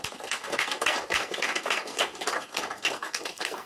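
Audience applauding, starting abruptly and running on as a dense stream of individual claps.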